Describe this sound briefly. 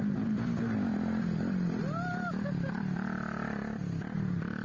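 Motorcycle engine running with the throttle opened and eased repeatedly, its pitch rising and falling.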